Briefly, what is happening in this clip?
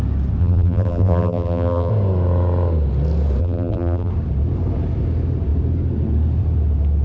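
Performance car engines idling with a steady, loud low rumble.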